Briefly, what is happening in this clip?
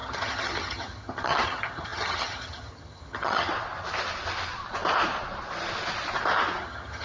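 Firecrackers going off: about ten sharp, irregularly spaced bangs, each fading quickly.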